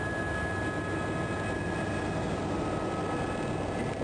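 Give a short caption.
Tour helicopter's turbine engine and rotor heard from inside the cabin: a loud, steady drone with a constant high whine.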